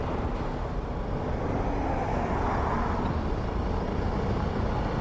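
Steady rush of wind and road noise on a riding BMW G310 GS motorcycle, with the faint hum of its single-cylinder engine underneath.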